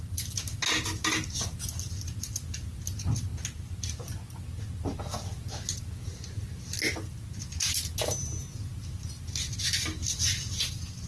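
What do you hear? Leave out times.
Brass lamp socket shells and parts being handled and worked with pliers: scattered sharp metallic clicks and clinks with light scraping between them.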